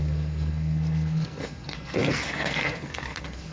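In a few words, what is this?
hum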